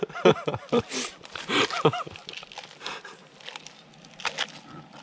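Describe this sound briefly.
People laughing in a short run of pulsing bursts.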